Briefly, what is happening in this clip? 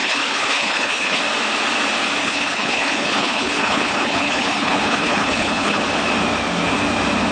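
Procharger D1-SC supercharged LS V8 (LSX 376-B15) in a C6 Corvette making a full-throttle pull on a chassis dyno.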